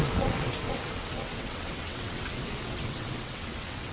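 Rain falling, with a low rumble of thunder in the first second, slowly fading out.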